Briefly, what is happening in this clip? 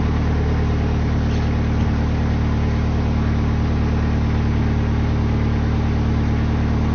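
TimberKing 2020 sawmill engine idling steadily between cuts.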